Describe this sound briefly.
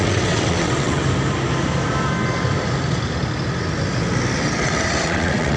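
Busy road traffic: motorcycles, cars and auto-rickshaws driving past, a steady mix of engine and tyre noise.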